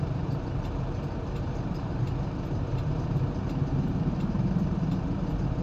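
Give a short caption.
Motorbike and small-vehicle engines running as traffic drives off a river ferry, over a steady low engine hum.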